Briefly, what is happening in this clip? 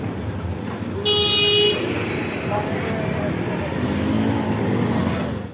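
Busy street noise with voices in the background and two short vehicle horn toots.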